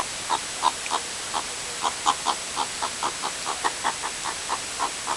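Pet meerkat giving a steady run of short, faint chirping calls, about four a second, while playfighting.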